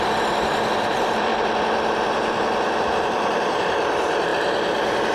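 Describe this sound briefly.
Diesel truck engine sound played through the sound unit of a 1:14 Globe Liner RC model truck, running steadily as it drives.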